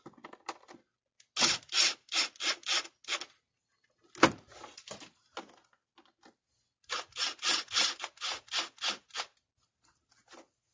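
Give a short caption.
A DeWalt ratchet on a quarter-inch socket is worked back and forth to loosen the air intake box fasteners.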